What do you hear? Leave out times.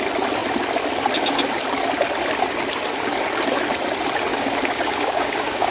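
Water in a small ditch running steadily, an even trickling rush, with a thin steady high-pitched tone over it.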